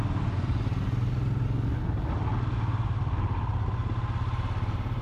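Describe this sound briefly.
Motorcycle engine running at a steady cruising speed, heard from on board the moving bike.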